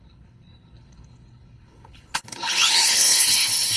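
A miter saw with a non-ferrous blade starts a little over halfway in, its motor rising in pitch. It then cuts through an aluminum deck rail with a loud, steady, high-pitched whine, which stops just before the end.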